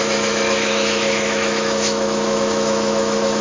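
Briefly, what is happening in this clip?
Kitchen knife being ground on a motor-driven sharpening wheel: the machine hums steadily while the blade's grinding hiss swells and fades with each pass.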